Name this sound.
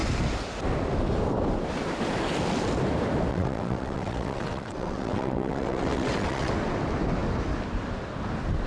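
ocean surf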